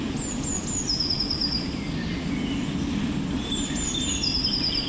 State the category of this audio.
Soundscapes > Nature